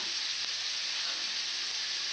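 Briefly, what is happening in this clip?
Chicken pieces frying in hot olive oil in a wok, a steady sizzling hiss.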